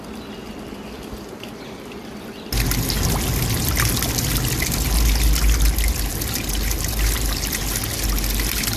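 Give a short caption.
Water trickling and dripping over rock.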